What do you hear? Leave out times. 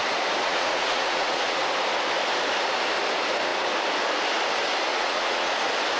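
Stainless-steel double-deck commuter coaches rolling past close by.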